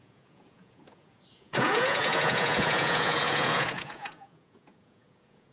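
Nissan Micra K11's four-cylinder engine turned over by its starter motor with the spark plugs out, cranking fast and evenly without firing for about two seconds, then winding down. The cranking spreads penetrating oil over the pistons of an engine that has sat for years.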